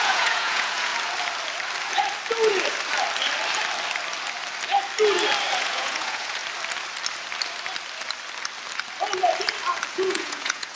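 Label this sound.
crowd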